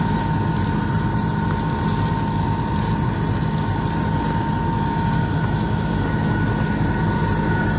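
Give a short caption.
A few short beeps.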